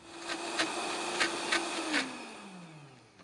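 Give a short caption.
Vitamix blender motor blending cooked apricots with liquid.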